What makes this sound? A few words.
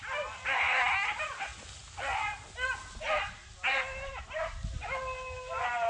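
beagle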